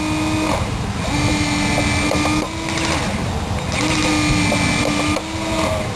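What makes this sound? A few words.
electric motor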